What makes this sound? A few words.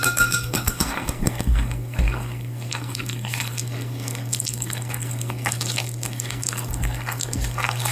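mixing bowl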